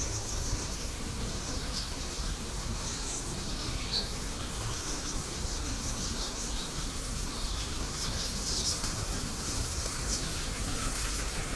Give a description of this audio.
Recorded close to Battle Sewage Works with Tascam DR-05 and wind muff. Sounds: circular rotating settlement and filter tanks, 80-100 pied wagtails attracted by the insects and several hoots from passing trains.